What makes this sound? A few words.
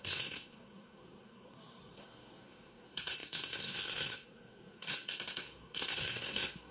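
MIG welder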